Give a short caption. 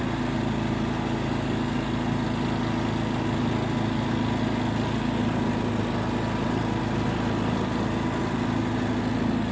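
John Deere tractor's engine running at a steady speed as the tractor is driven, an even drone that holds the same pitch throughout.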